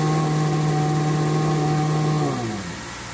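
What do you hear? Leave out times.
Toyota Previa SC14 supercharger, belt-driven off an idling Subaru FB25 flat-four, whining steadily while its electromagnetic clutch is engaged.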